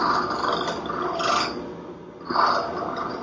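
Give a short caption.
Vertical milling machine spindle running with a steady hum while a small hand-held part is pressed against the bit again and again to deburr its drilled holes, giving about eight short scraping cuts.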